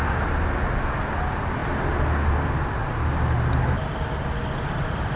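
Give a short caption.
An emergency vehicle's siren in a fast yelp: quick rising sweeps repeat over and over.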